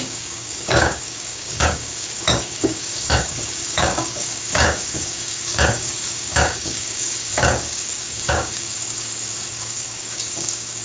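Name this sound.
stirring spoon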